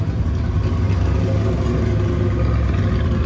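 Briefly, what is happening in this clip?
Chevrolet C10 pickup's engine running, a loud, deep exhaust rumble as the truck drives slowly by and into the shop.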